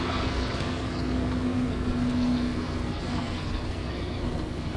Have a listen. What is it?
Soundscapes > Nature
Catching the sunrise in Panormos Bay, Tinos, Greece. The morning bus can be heard leaving at the beginning. The seashore was about 15 meters from an Olympus LS-11 linear PCM recorder. Fishermen's boats can be heard returning to the bay from a faraway perspective. Some birds can be heard, along with gentle waves. This is a 16-bit stereo recording.